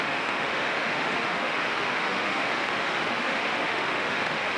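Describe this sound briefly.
Steady, even hiss of radio static on the aircraft's radio between transmissions.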